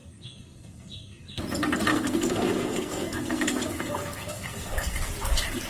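Water splashing and dripping as a metal water pot is hauled up out of a well on a rope. It starts suddenly about one and a half seconds in, after a couple of faint bird chirps.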